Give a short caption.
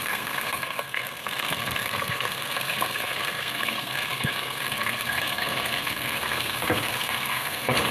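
Chunks of meat sizzling steadily in hot oil in a metal pot, being stirred with a steel ladle.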